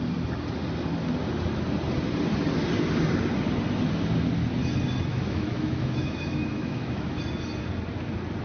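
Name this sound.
vehicle engine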